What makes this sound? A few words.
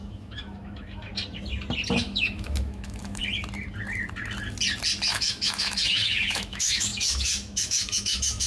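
candy wrapper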